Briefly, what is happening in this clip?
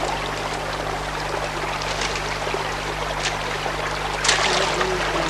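Shallow rainforest stream running steadily, a continuous water sound.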